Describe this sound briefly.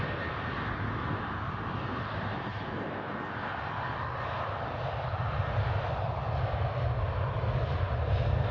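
Boeing 737-800's twin CFM56-7B turbofan engines running loud and steady as the airliner rolls along the runway. A thin high whine sits over the jet noise.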